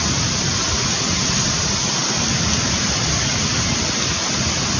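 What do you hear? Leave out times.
Steady rushing outdoor noise with a low, fluctuating rumble underneath and no distinct events.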